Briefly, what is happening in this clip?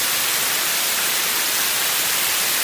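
Heavy rain pouring steadily onto trees, foliage and paved ground, a dense, even hiss that holds at the same level throughout.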